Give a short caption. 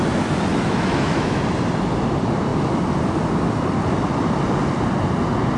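Ocean waves washing steadily, with wind.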